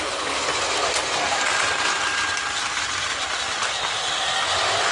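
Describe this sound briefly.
Plarail battery-powered toy train set running on its plastic track: a small motor's steady whir, with a few sharp plastic clicks.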